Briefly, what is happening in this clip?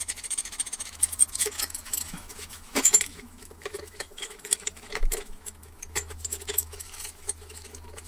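Irregular metallic clinks and clatter of a two-piece coil spring compressor's steel hooks and threaded rods being handled and fitted onto a strut's coil spring.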